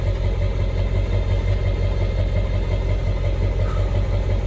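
Tow vehicle's engine idling steadily with a low, even rumble.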